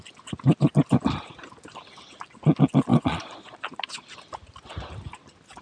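Valais Blacknose sheep giving low, rapidly pulsed calls in two short bursts, about eight pulses a second, around one and three seconds in.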